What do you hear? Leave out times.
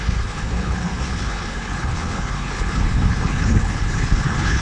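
Off-road 4x4 engine running at low revs, a steady low rumble with a few brief knocks.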